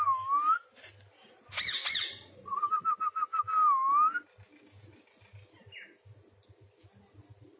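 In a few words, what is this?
parakeet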